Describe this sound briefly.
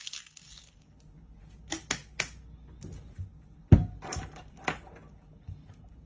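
Hands and small repair tools working on a cracked iPhone: scattered sharp clicks and taps of a screwdriver, tools and long nails against the phone's glass and frame, with several short scraping, tearing sounds.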